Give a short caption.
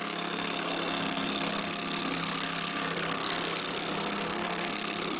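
Garden tractor engine running hard at a steady high speed as it drags a weight-transfer pulling sled, a loud, even drone that holds nearly one pitch.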